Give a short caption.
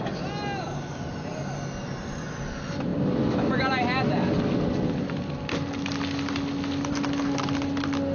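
Volvo excavator running as its bucket and hydraulic thumb push over and break up a tree, the wood cracking and splintering.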